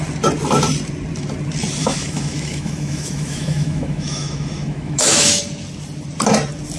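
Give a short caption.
Capacitor-discharge stud welder firing an M8 stainless steel stud onto painted corrugated steel sheet.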